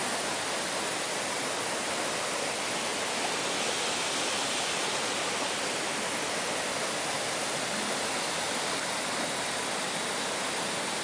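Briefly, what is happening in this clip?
River water rushing steadily, an even hiss of flowing water with no breaks.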